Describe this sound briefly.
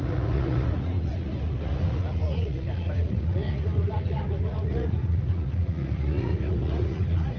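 Off-road race UTV engines running with a steady low rumble, with people's voices over it.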